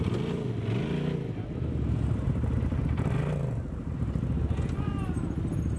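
Side-by-side UTV engines running close by, a steady low idle with the pitch rising and falling a few times as an engine is blipped.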